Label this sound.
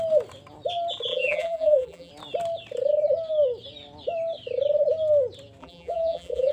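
dove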